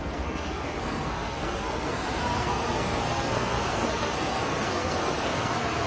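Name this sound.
water park ambience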